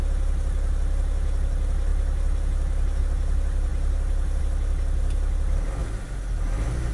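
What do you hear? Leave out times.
BMW M57 straight-six diesel engine idling steadily.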